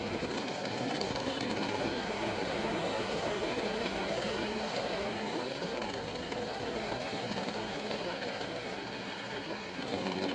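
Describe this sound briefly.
Motorcycle riding at road speed, heard from a camera mounted on the bike: a steady rush of wind noise over the running Buell 1125R's V-twin engine, whose pitch shifts a few times as the rider works the throttle through the bends.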